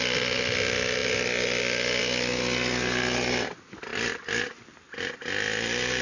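ATV engine idling steadily with an even hum. About halfway through the sound drops away for nearly two seconds, with a few short blips, then the idle is back as before.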